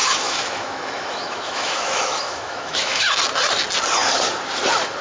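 Zip and nylon fabric of a carp flotation sling being pulled open and handled: a short rasp right at the start, then a quicker run of rasping zip strokes about three seconds in.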